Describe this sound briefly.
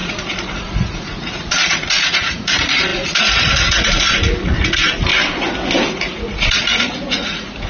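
Steel recoil-starter spring of a Yamaha 40 hp outboard motor being wound by hand, coil by coil, into its metal housing: irregular metallic clinks and scrapes as the coils catch and slide against the housing.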